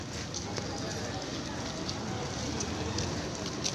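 Outdoor background noise: indistinct distant voices over a steady hum, with scattered light clicks and taps.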